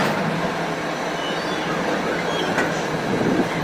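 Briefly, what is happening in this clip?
KiHa 350 diesel railcar standing still with its diesel engine idling, heard from inside the cab as a steady running noise.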